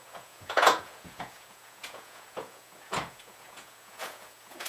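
Upholstery staples being pried out of a chair's wooden back panel with a small metal hand tool. A series of short, irregular clicks and scrapes, the loudest about a second in.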